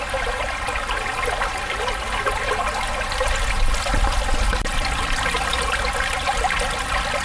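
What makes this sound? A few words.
river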